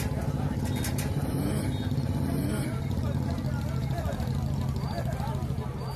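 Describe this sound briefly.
A motor vehicle engine running with a steady low drone, under indistinct voices of people talking.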